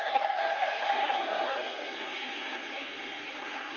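Stream water rushing steadily over rocks at a waterfall, with several voices shouting a long drawn-out call together over the first two seconds before it trails off.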